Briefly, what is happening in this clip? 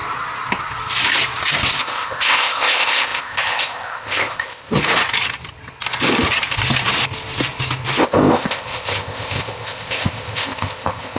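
Plastic packaging crinkling and rustling, with small knocks and clicks, as stock is unpacked from a cardboard box, in irregular bursts. A steady low hum runs underneath.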